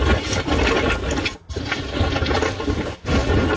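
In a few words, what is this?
dolly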